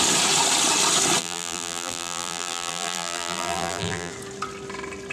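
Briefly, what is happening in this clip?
Crane toilet flushing.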